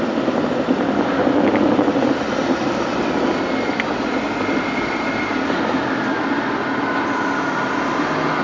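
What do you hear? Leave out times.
A car moving off from a stop and picking up speed in city traffic.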